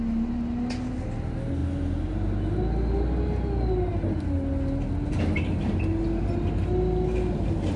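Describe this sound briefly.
Diesel engine of an Alexander Dennis Enviro200 single-deck bus under way.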